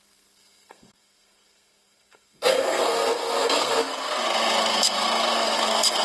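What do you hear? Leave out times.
Servonaut SM7 RC-truck sound module playing a simulated truck engine through a small loudspeaker. After a near-silent pause.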